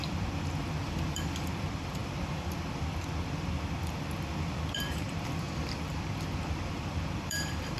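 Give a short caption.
Metal fork clinking against a ceramic bowl, a handful of short ringing clinks spread out.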